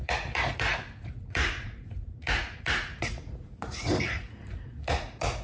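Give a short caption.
Metal spoon stirring and tossing diced avocado salsa in a plastic mixing bowl.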